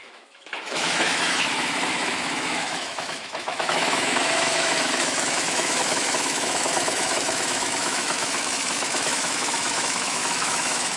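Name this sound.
motorcycle engine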